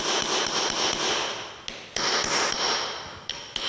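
Hammer blows on a steel punch, driving the worm gear out of a Wells-Index milling machine's head-tilt mechanism: three quick runs of sharp metallic strikes, about four a second, with short pauses between. The metal rings after each blow.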